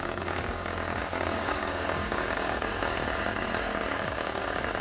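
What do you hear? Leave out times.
Miniature single-cylinder gasoline model engine being spun up by a cordless drill on its flywheel, with a rising whine.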